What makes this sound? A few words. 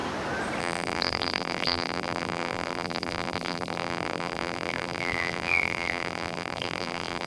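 birds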